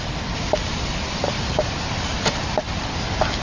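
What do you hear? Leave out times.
Wooden rolling pin knocking against a round chapati board while dough is rolled out.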